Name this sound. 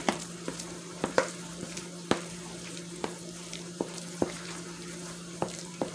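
spoon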